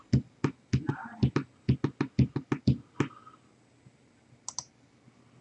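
A quick run of sharp clicks and taps, about three or four a second, that stops about three seconds in, followed by two fainter clicks about four and a half seconds in.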